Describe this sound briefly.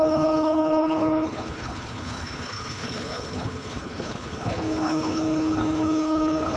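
Passenger train running on its rails with wheels clattering, its horn sounding three long blasts.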